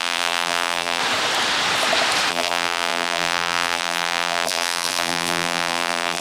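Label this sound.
rain and traffic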